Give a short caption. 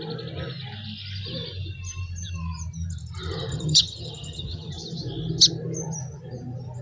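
Small birds chirping.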